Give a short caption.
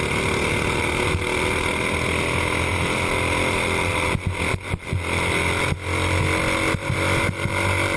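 Racing kart's single-cylinder engine at race speed, its pitch rising and falling as it works through the corners, with the throttle lifted briefly several times. Wind rushes over the onboard microphone throughout.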